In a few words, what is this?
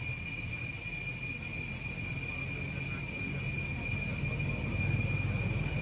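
drone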